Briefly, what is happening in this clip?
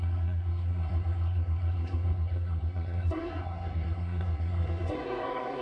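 Multi-chime air horn of an approaching EMD diesel freight locomotive sounding long, long, short, long, the grade-crossing signal, over the steady low drone of the diesel engines.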